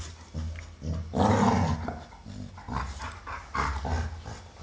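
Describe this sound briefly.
Two American Staffordshire Terriers play-fighting, with low growls and rough grunts coming in uneven bursts.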